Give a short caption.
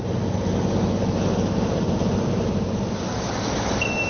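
Cirrus SR22's six-cylinder piston engine and propeller droning steadily, heard inside the cabin.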